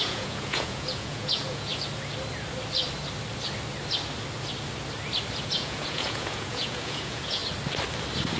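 Small birds chirping in the trees: short, high chirps repeating about twice a second, faint, with an occasional click.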